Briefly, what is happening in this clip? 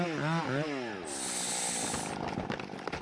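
Chainsaw cutting into a large tree trunk under load.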